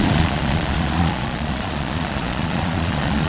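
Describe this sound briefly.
Geyser erupting from its cone.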